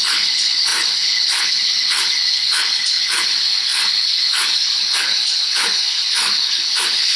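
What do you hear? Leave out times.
Hornby GWR 28xx class 2-8-0 model locomotive's Zimo MX648R DCC sound decoder playing a steam locomotive sound through a small speaker in the tender.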